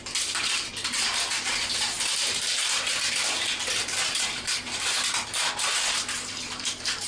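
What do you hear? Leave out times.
Plastic spatula scraping and prying a baked pizza off the baking paper on a baking tray, in repeated irregular scrapes; the pizza has stuck to the paper.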